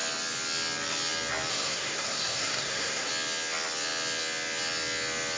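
Electric dog-grooming clippers running at the dog's head, a steady, even buzz that starts abruptly at the beginning and stops near the end.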